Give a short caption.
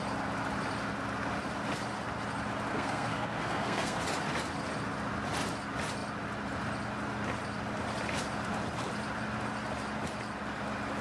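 Orion V CNG transit bus under way at speed: steady engine hum over road and tyre noise, with scattered clicks and rattles.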